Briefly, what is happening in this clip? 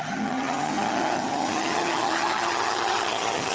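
Hillclimb race car engines revving hard as the cars accelerate up the course. The pitch climbs and drops sharply at each gear change and on lifting for corners.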